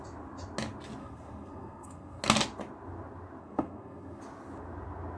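Hands handling stitching thread and small tools on a cutting mat: a few light clicks and taps, one louder sharp sound almost two and a half seconds in, and another tap about a second after it.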